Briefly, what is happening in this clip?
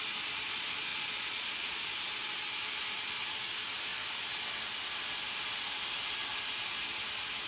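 Sawmill band saw running and ripping a wooden plank lengthwise: a steady, even hiss-like noise that keeps up without a break.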